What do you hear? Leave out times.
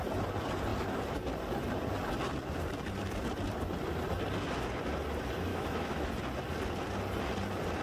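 Motorboat running at speed, its engine noise mixed with rushing wake water and wind buffeting the microphone; loud and steady.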